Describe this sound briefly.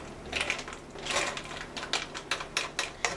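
Steamed clams being stirred with a wooden spoon in a stainless steel pot: a long run of quick, irregular clicks and clatters as the shells knock against each other and the pot's side.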